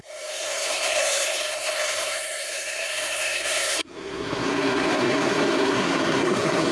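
A steady hiss with a faint high whine starts just after the start and cuts off abruptly about three and a half seconds in. It is followed by a handheld butane blowtorch burning with a steady hiss.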